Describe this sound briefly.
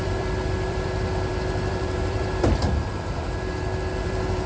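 Concrete line pump running steadily while concrete feeds into its hopper from a mixer truck's chute.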